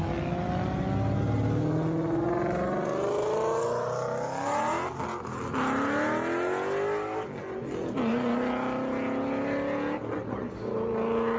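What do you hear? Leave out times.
A small RC rock-crawler car's motor whining, its pitch gliding up and down with the throttle.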